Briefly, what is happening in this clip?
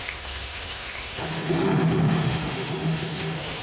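Heavy rain pouring into standing floodwater, a steady hiss of drops splashing.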